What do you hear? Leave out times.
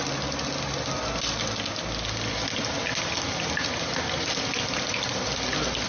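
Panko-breaded chicken strips sizzling in shallow oil in a nonstick frying pan: a steady hiss with constant crackling spatter and a few sharper pops.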